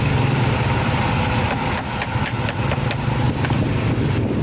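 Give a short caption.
Street noise with a motor engine running steadily.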